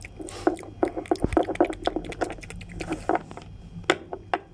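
Quick, irregular clicking and tapping of a plastic Littlest Pet Shop toy figure knocked against a small plastic food piece on a wooden tabletop, miming eating.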